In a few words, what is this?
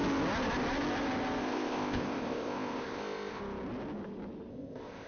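car engine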